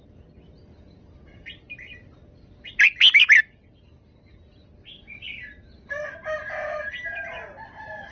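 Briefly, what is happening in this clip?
Red-whiskered bulbul singing.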